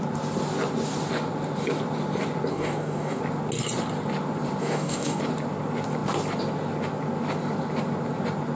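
Cutlery clinking against a dish during eating, about seven short light clinks, the loudest about three and a half seconds in, over a faint steady hum.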